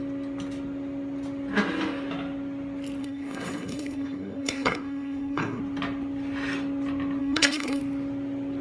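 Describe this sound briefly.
Steel railing parts and clamps clanking and clinking as they are set and clamped on a steel welding table, over a steady machine hum. A few sharp metal knocks stand out.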